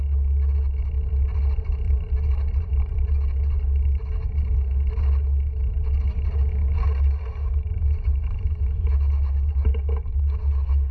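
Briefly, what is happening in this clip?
Heavy wind rumble on a GoPro Hero 4's microphone as a mountain bike rolls along.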